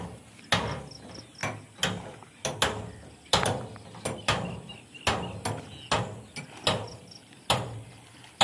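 Sharp knocks repeating at a steady pace of about one a second, each dying away quickly.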